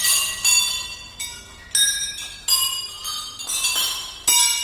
Rue Pen ar Bed, Confort-Meilars, France - Chime wheel
This is a recording of chime wheel ("roue à carillons" in french), also named "fortune wheel" or "glory wheel", which used to be a very common percussion instrument in the Middle Ages in Brittany. It is comprised of twelve small bells covering the twelve notes composing an octave.
Those wheels were primarily used for celebrating baptisms and weddings. This specific wheel can be found in the Notre-Dame-de-Confort church, and is the only known remaining in the Finistère, at the extreme west part of Brittany.
10 August 2016, 17:00